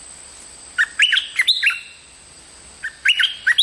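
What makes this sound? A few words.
bulbul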